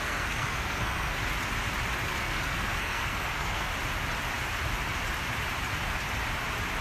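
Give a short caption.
A steady rushing hiss, like rain, with a few faint small clicks.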